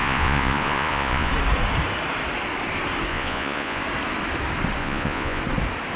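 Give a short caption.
Road traffic on a busy multi-lane street.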